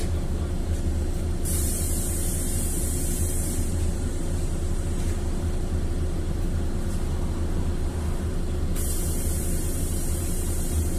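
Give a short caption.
LiAZ-4292.60 city bus under way: steady low drone of engine and running gear.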